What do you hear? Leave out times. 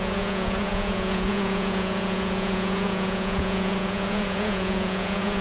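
DJI Phantom quadcopter's motors and propellers humming steadily in flight.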